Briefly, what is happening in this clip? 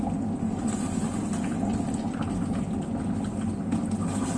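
Chicken stew in a thick tomato sauce simmering in a steel stockpot on the stove: a steady bubbling hiss, with a few faint spoon clicks as it is stirred.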